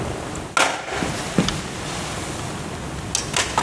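A portable cassette boombox set down on a stage floor, with a sharp knock just before a second in. A few lighter knocks and shoe scuffs follow, clustered near the end, over faint room tone.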